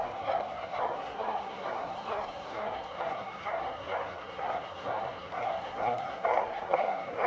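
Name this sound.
model train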